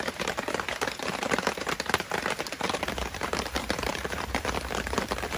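Dense, irregular small ticks and pops: rain pattering around a wood fire crackling in an open fire pit.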